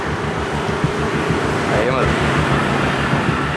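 Steady background noise with a low hum, and one short vocal sound from a person, a brief rise and fall in pitch, about two seconds in.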